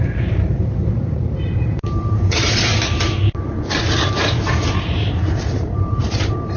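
Handling noises: dough rolls set down on a metal baking tray and a cloth drawn over them, heard as a few short rustling, clinking bursts, the loudest about two and a half seconds in, over a steady low hum.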